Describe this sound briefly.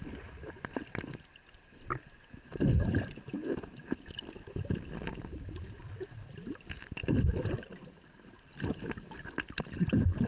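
Water sloshing and gurgling, broken by irregular thumps and knocks, over a faint steady high tone.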